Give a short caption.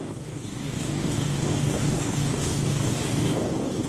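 Motorcycle engine running while riding along.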